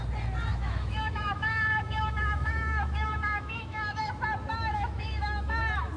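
High-pitched women's voices shouting a protest chant, starting about a second in, with drawn-out, loud cries. A low steady rumble runs underneath.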